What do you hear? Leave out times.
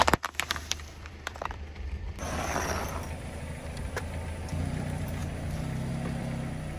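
Car engine running as its tyre rolls over and crushes objects on asphalt, with scraping and crackling.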